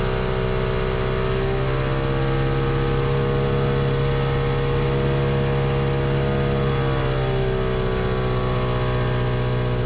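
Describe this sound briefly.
Lake Buccaneer's 200 hp Lycoming engine and pusher propeller running steadily in flight, a low, even drone whose pitch shifts slightly a few times.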